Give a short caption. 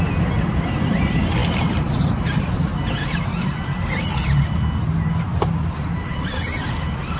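A 1/24-scale Element Enduro24 RC crawler's small electric motor and geartrain running steadily as it crawls up onto a rock, with a couple of sharp clicks from the truck against the stone.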